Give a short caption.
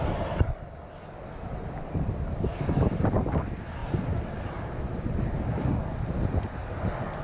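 Steam vent at the edge of a hot spring pool hissing steadily.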